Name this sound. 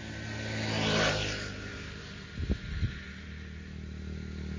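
road traffic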